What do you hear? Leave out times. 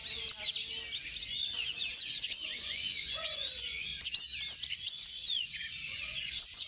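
Oriental magpie-robins singing in competition, a dense overlapping chorus of fast chirps, whistles and trills that never lets up.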